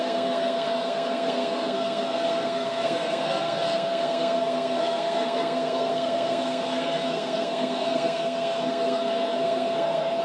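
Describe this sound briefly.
Steady cabin noise of an RAF search-and-rescue helicopter in flight: a constant whine over an even engine and rotor hum, played back from old video through a TV speaker.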